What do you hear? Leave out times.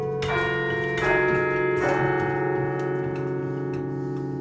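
A chime of thirteen church bells, cast by John Taylor & Co of Loughborough in 1939, played as a tune from a lever chiming frame.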